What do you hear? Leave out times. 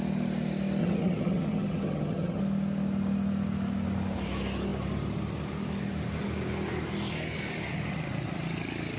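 Motor vehicle engines running on the road.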